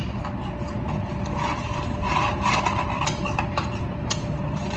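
Eating French fries: scattered small clicks and soft crackles of chewing and of a paper fry carton being handled, over a steady low room hum.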